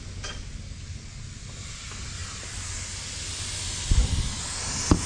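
Compressed air hissing steadily out of a truck's air-ride suspension bags as they are deflated, starting about one and a half seconds in and growing louder. A low thump and a sharp knock come near the end.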